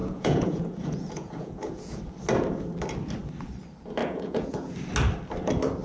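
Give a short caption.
Irregular knocks, clicks and rattles of hands and tools working at a gas unit heater's control wiring, about a dozen sharp hits spread unevenly.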